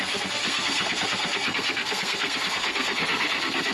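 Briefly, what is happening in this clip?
Motorized drain-cleaning machine running steadily with a fast rattle, its cable turning in a clogged kitchen grease trap line to clear the blockage.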